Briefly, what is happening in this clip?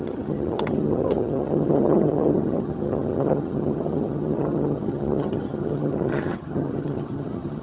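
Wind blowing across the camera microphone, a rushing rumble that rises and falls in gusts.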